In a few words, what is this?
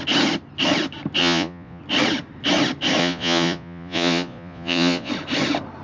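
cordless drill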